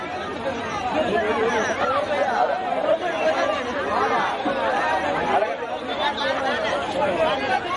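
Many people talking over one another at once: a steady crowd chatter of overlapping voices.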